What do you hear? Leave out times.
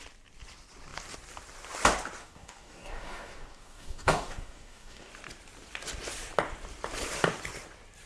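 Deflated Therm-a-Rest NeoAir XTherm Max sleeping pad being unrolled and handled on a wooden floor: rustling of the pad's fabric, with footsteps and a few sharp knocks.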